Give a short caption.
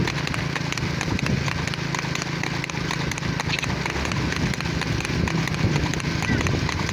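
A harness horse trotting fast on a paved road, its hooves clip-clopping rapidly and continuously, with voices in the background.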